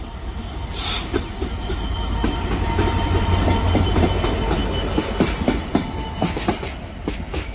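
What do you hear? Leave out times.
A freight train passes at speed.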